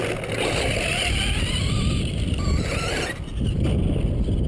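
Traxxas R/C truck's motor whining for about three seconds, dipping and rising in pitch as it drives off, then fading out. It opens with a sharp thump, the loudest moment, as the truck comes over the jump, and wind rumbles on the microphone throughout.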